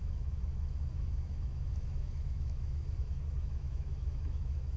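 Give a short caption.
Steady low outdoor rumble.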